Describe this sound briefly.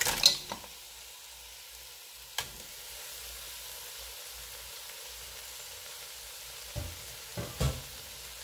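Onion-tomato masala sizzling gently in a pot while raw blue crabs are dropped in, their shells knocking against the pot and each other in sharp clacks.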